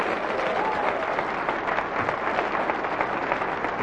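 Studio audience applauding steadily, a dense patter of many hands clapping.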